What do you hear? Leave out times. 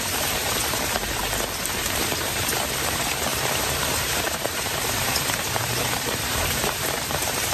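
Steady rain falling, an even, dense hiss of drops.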